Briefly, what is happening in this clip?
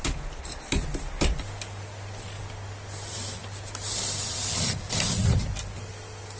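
Hand-knotting a carpet on a vertical loom: irregular sharp clicks and taps of the weaver's hook-knife and tools against the warp threads and knotted pile, with a faint steady hum in parts.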